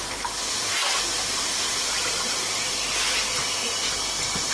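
Granulated sugar pouring from a measuring jug into a glass jar of cherries: a soft, faint hiss of falling grains, with a brief louder rush about a second in.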